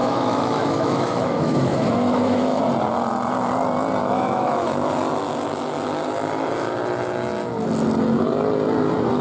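Several racing lawn mower supermodifieds' small engines running together on a dirt oval, their pitch rising and falling as they rev and ease off through the turns.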